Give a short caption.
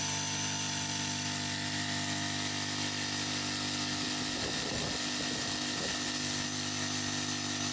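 DeWalt 20V XR cordless jigsaw running and cutting through a painted wooden board. The blade strokes up and down as it saws.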